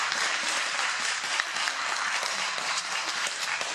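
Audience applauding, a dense, steady patter of hand claps.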